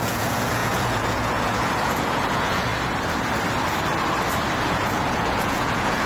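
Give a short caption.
Road traffic on a city street: a steady rush of passing vehicles that swells and eases as they go by.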